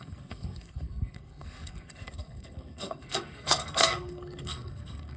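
Dog eating wet raw food from a stainless steel bowl: steady chewing and lapping, with the metal bowl clanking several times in the second half, loudest about three and a half seconds in, as it licks the bowl nearly empty.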